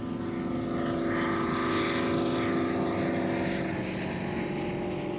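Class 55 Deltic diesel-electric locomotive passing close at speed, its twin Napier Deltic two-stroke diesel engines giving a steady droning note. The drone and a rush of air and wheels grow to their loudest about one and a half to two and a half seconds in as it goes by, then ease off as the coaches follow.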